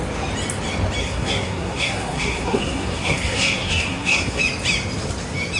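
Birds squawking and chirping: a busy run of short, sharp, high calls, several a second, over a steady low rumble.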